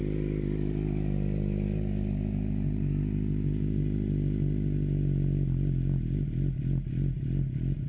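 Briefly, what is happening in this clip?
2006 Suzuki GSX-R600's inline-four idling loud on a cold start through an unbaffled Leo Vince SBK end can.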